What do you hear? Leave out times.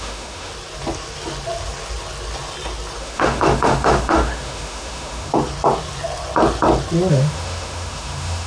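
Wooden spatula scraping and knocking against a wok while stir-frying shrimp and chicken liver, over a steady low sizzle. The strokes come at scattered intervals.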